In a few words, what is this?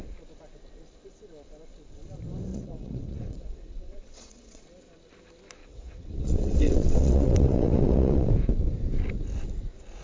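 wind noise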